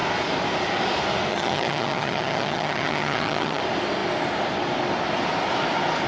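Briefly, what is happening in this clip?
Twin CFM56-3 turbofan jet engines of a Boeing 737-300 at climb-out thrust just after takeoff, heard from the ground as a steady, even jet noise that neither rises nor falls.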